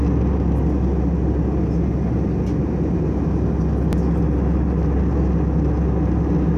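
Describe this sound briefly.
Steady, deep cabin drone of a jet airliner in cruise flight: engine and airflow noise heard from a window seat inside the cabin, with a few faint clicks.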